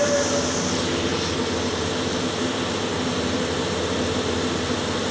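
Steady mechanical hum of test-hall machinery during a hydrostatic pipe burst test. A held tone fades out in the first half second.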